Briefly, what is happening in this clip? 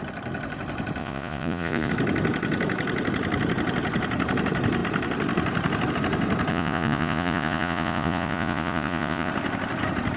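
Single-cylinder diesel engine of a walk-behind two-wheel tractor running steadily under load, dragging its cage wheels through a flooded rice paddy.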